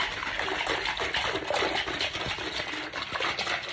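Steady running water in a small room, a continuous hiss-like trickle with a few faint ticks.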